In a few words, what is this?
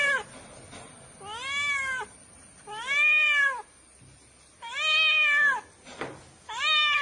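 cat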